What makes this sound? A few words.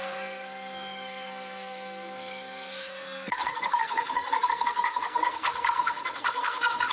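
woodworking tools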